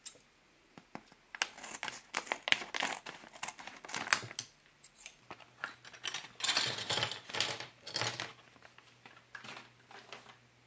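A Playmobil Figures blind bag's plastic foil crinkling and rustling in irregular bursts as it is opened and its small plastic figure parts are tipped out onto the table.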